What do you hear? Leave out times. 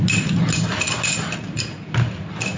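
Hands kneading warm semolina dough on a round chakla board, making irregular light taps and clicks as the dough is pressed and worked against the board.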